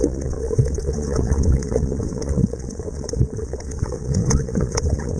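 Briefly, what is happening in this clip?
Underwater noise picked up by a camera held below the surface over a coral reef: a steady crackling hiss over a low rumble.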